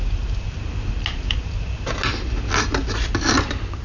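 Hard plastic model-kit parts handled and fitted together: a few light clicks between about one and two seconds in, and short rubbing scrapes of plastic on plastic toward the end.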